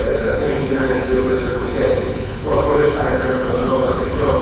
inner yard window, Piazza Cornelia Romana, Trieste, Italy - morning news